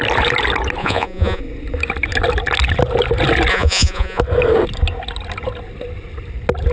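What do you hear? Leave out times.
Water sloshing and gurgling around a camera held just below the sea surface, with scattered knocks and splashes.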